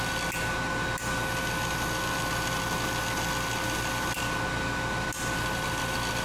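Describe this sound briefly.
Small DC motor of a toy car whirring steadily, powered by glucose fuel cells, with a handful of sharp clicks from a toggle switch being flipped between forward and reverse.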